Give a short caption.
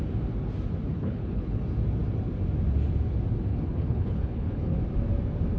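Steady low rumble inside the cabin of a Volvo B5LH hybrid double-decker bus, with a few faint ticks and rattles, as it waits at traffic lights.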